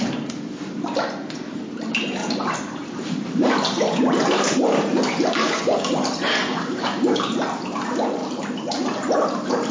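Water sloshing and splashing in a hydrostatic weighing tank as a man lowers himself under, with gurgling bubbles breaking the surface as he breathes out all his air. The splashing is busiest about three and a half to four and a half seconds in.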